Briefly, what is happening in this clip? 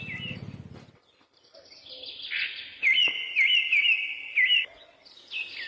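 Birds chirping and singing in many short, quick calls, with a few sharp clicks in between.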